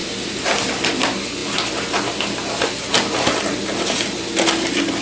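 Scissors snipping open a paper seasoning packet: a few faint, scattered clicks and crinkles.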